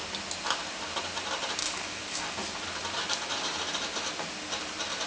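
Utility knife blade cutting through a paper pattern and the leather beneath it: faint scratchy strokes with scattered small clicks, one sharper click about one and a half seconds in.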